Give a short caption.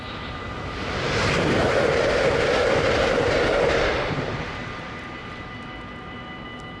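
A level-crossing warning bell rings steadily and unbroken. A train passes through the crossing.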